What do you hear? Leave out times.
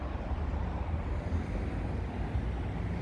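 Road traffic running past on a busy street, a steady rumble of vehicle engines and tyres.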